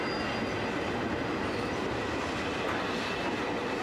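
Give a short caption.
Container wagons of a freight train rolling past: a steady rumble of steel wheels on rail with thin squealing tones and a few sharp clicks.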